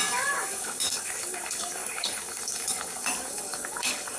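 A puri sizzling as it fries in hot oil in a steel kadhai, with a ladle clinking and scraping against the pan about once a second as it presses and turns the puri.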